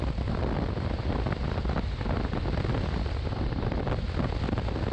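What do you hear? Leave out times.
Steady wind buffeting on the microphone of a motorcycle-mounted action camera at road speed, a heavy low rumble of rushing air that covers the bike's engine and tyre noise.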